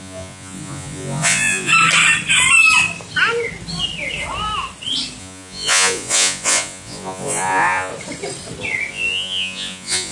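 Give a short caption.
A long wooden stick knocking sharply.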